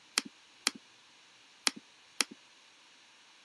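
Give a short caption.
Computer mouse clicking: seven sharp, unevenly spaced clicks, each a press followed at once by a softer release click.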